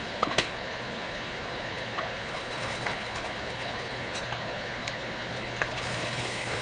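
Goat meat curry sizzling faintly in a metal pot as its released water cooks off, with scattered light clicks and scrapes of a wooden spatula stirring against the pot.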